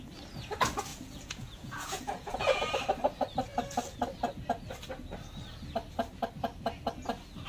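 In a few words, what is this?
chicken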